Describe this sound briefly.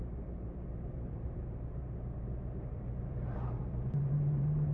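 Vehicle engine running steadily under a rushing noise.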